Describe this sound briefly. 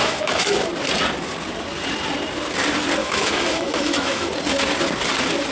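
Dry red dirt clumps being crushed by hand, crackling and snapping, with the powdery soil pouring back into the loose dirt in a plastic tub.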